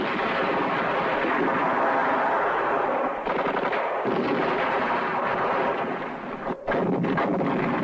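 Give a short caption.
War-film battle sound: dense, unbroken machine-gun and rifle fire with artillery, the mix jumping abruptly at a few scene cuts.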